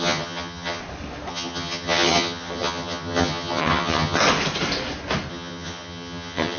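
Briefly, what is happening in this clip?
Cardboard boxes being opened and handled by hand: irregular scrapes, rustles and light knocks of card and flaps.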